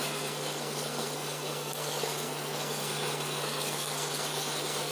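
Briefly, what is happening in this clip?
Steady machine hum and hiss from an induction cooktop running under a pan of cooking drumstick pieces, with a few light knocks of a wooden spatula against the pan.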